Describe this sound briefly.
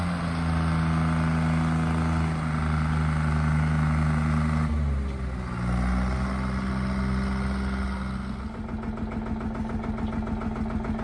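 Heavy engines running: a tanker truck's diesel engine and vintage tractor engines, the note stepping up and down in pitch as they are driven.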